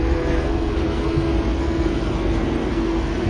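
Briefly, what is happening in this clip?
KLIA Express airport train running, heard from inside the carriage: a steady low rumble under a constant humming tone.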